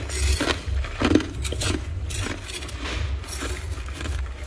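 Powdery freezer ice being chewed in irregular crisp crunches, two or three a second, over a low rumble.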